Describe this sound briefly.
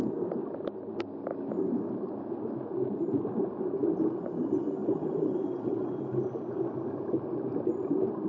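Muffled underwater water noise picked up by a submerged camera: a steady low rush with scattered small clicks and crackles.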